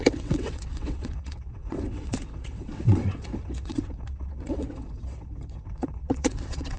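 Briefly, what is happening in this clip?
Packing tape being ripped off a cardboard shipping box.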